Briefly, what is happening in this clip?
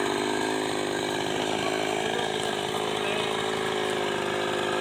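Small New West chainsaw cutting into a tree trunk.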